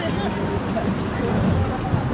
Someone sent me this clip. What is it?
Soundscapes > Urban
Almazora Skate Park
Children playing and skating in Almazora, Castellón.
skate, field-recording, ambience